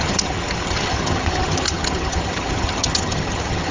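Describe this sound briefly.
Wood campfire burning with colour-changing flames, crackling with sharp, irregular pops throughout.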